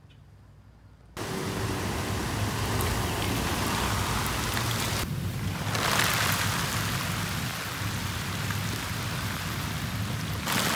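Steady rain falling on garden plants and straw mulch, a loud even hiss that starts abruptly about one and a half seconds in.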